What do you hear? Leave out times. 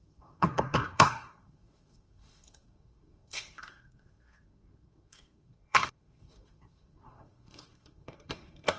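Irregular clicks, taps and light clatters of small hard objects being handled, with quiet gaps between.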